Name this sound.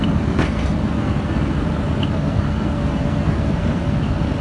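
fire truck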